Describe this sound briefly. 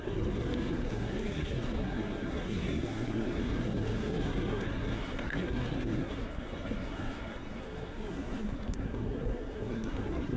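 Airflow buffeting the camera microphone of a tandem paraglider in flight: a steady, low, gusting rush.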